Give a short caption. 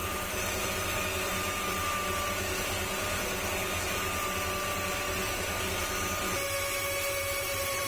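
Steady whine of a small electric motor, a jeweller's rotary cutting hand machine running.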